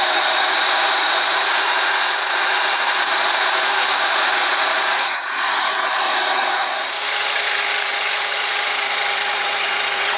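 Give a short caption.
Cordless battery drill running steadily under load as it bores the hole for a safety bolt through a truck-camper jack leg, with a steady motor whine.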